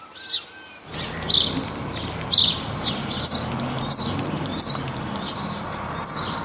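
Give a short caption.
European goldfinches twittering.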